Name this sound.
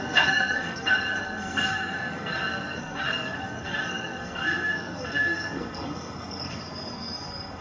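train bell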